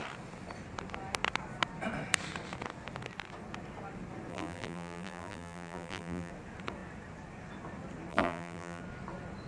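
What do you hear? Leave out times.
Indistinct background voices over a steady low hum, with scattered sharp clicks and knocks.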